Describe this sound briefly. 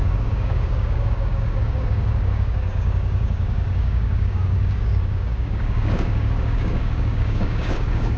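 Yamaha Ténéré 700's parallel-twin engine running steadily while riding, mixed with wind and road noise on the moving bike.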